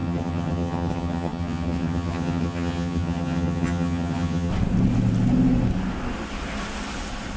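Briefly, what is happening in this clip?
Nissan Titan pickup creeping through shallow flowing water and rocks, heard from inside the cab: a steady low engine hum under the wash of tires moving through water and gravel.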